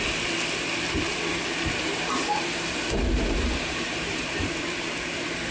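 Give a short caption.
Oil with sofrito and garlic sizzling steadily in a frying pan as a thin stream of honey is poured in, with a few dull low thumps.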